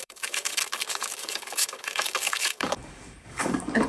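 Scissors snipping and plastic wrap and packing tape crinkling as a parcel is cut open. The sound is a dense, fast run of clicks and crackles, fast-forwarded, that stops abruptly about three seconds in.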